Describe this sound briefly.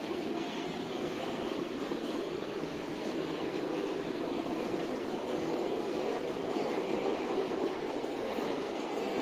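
An R188 subway train running past the underground platform: a loud, steady clatter and rumble of wheels on rail.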